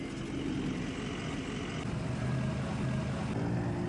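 Engines of lifted pickups and SUVs idling and creeping past in slow street traffic: a steady low engine sound with the rush of traffic over it.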